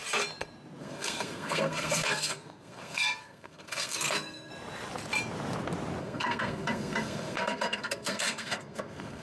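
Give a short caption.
Metal tent stove being unpacked: its parts clink and clatter as the nested stovepipe sections are pulled out of the firebox and the door is handled. The knocks are irregular.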